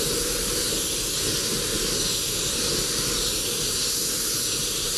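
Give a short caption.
Compressed-air paint spray gun hissing as dark blue paint is sprayed onto a car bumper. The hiss is cut by short pauses several times where the trigger is let off, and a steadier, quieter background noise carries on through them.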